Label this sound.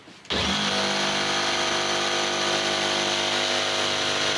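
jigsaw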